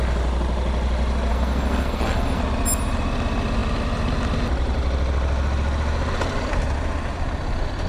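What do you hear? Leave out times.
Honda NC700X's parallel-twin engine running as the motorcycle rides off through town traffic, heard muffled from a microphone inside a closed jacket pocket.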